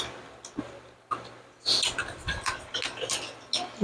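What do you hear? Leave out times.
Metal spoons clicking and scraping in plastic cups of shaved ice and halo-halo: a string of irregular light clicks.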